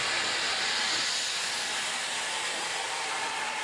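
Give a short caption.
Steam locomotive releasing steam.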